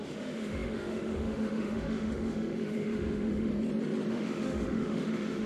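Train locomotive running with a steady low hum, with dull low thumps about once a second.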